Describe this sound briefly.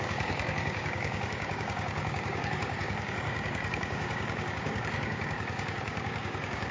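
Power tiller's single-cylinder diesel engine running steadily at working speed while the walking tractor churns through wet paddy mud.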